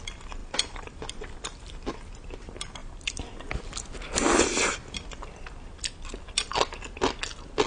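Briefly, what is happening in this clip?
Close-miked eating of spicy fire noodles.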